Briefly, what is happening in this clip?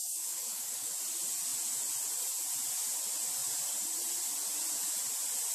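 Paint spray gun hissing as compressed air atomises sealer onto car body panels.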